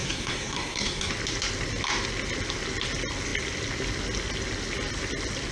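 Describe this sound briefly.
A pan of chicken gizzards in water at the boil, bubbling with a steady hiss.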